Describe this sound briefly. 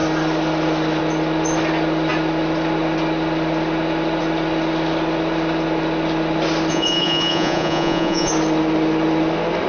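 Onboard sound of a 2003 Orion VII CNG transit bus's Cummins C Gas Plus six-cylinder engine and ZF automatic driveline.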